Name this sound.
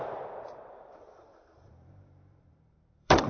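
pistol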